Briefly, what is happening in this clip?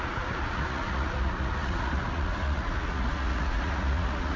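Steady low rumble and rushing air inside a Toyota Camry's cabin, typical of the car idling with the climate fan blowing.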